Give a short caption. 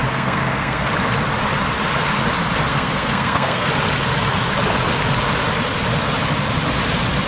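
Steady rush of water in a swollen stream pouring over a small weir.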